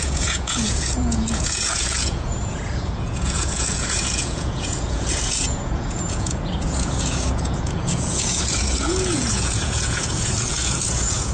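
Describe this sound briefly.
Steel hand edger scraping along the edge of a freshly finished concrete sidewalk slab in short, irregular strokes, over a low steady rumble.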